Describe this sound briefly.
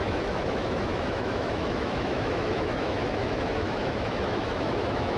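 River water pouring over a low concrete weir: a steady rushing noise with no let-up.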